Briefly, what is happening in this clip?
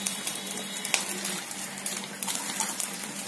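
Cooking oil poured from a container into an empty kadai (wok): a soft, steady pouring hiss with a few faint clicks, over a low steady hum.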